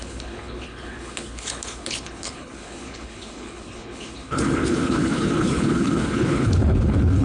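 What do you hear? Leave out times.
Metal tongs clicking and scraping on a pellet grill's cooking grate as meat is placed and moved. A loud steady rushing noise.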